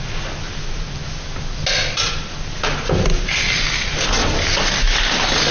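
Scattered sharp knocks, scrapes and low thuds of performers moving about a stage, with a rustling stretch about three and a half seconds in.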